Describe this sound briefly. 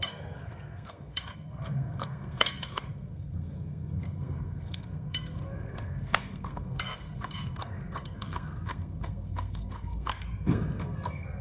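Kitchen utensils clinking and knocking against dishes and bowls during food preparation: many separate sharp strikes at an uneven pace, some ringing briefly.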